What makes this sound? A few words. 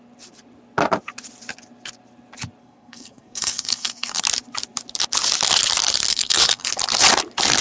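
card pack wrapper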